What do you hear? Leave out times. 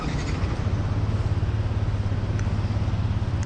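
Yamaha NMAX scooter's single-cylinder engine being started after its CVT was cleaned and refitted with a Speedtuner set: a few light clicks.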